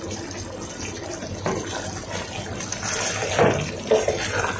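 Wooden spoon stirring a pot of hot, simmering chicken curry: faint liquid sloshing with a few soft knocks in the second half.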